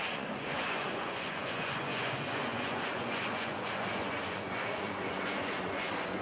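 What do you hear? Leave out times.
Boeing KC-767 tanker's twin jet engines passing low overhead: a steady rush of jet noise with a thin whine that slowly falls in pitch as the aircraft goes by.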